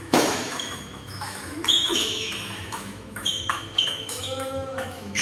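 Table tennis ball being hit back and forth in a rally: sharp pinging clicks a second or two apart, some in quick pairs, with voices in the background.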